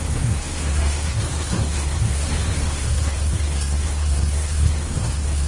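Heavy rain falling steadily at night, a continuous hiss of rain on roofs and surfaces, with a steady low rumble underneath.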